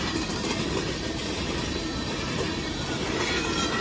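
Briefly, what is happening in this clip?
Empty coal cars of a freight train rolling past close by, a loud, steady rumble of wheels on the rails with clickety-clack.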